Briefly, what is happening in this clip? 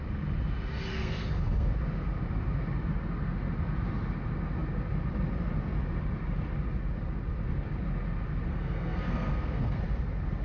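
2014 Nissan Micra automatic driving, its engine and tyres giving a steady low rumble.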